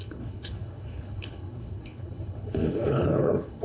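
A woman's loud, deep burp lasting about a second near the end, which she blames on the root beer she has been drinking. Before it, a few faint clicks of chewing.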